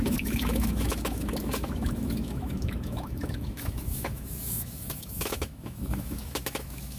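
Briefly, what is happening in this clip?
Water splashing and trickling as a hooked crucian carp struggles at the surface while being played on a pole rod and brought to the net.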